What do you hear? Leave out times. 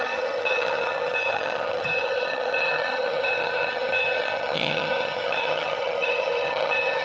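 Model steam locomotive's sound system at idle: a steady steam hiss over a constant hum.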